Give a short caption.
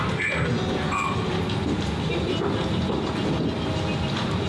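Film soundtrack played through the room's speakers: a steady rumbling noise with a few short high tones scattered through it.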